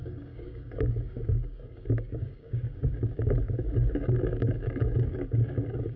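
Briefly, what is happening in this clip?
Wind rumble and choppy harbour water slapping against the hull of a moored floating vessel, with many short knocks.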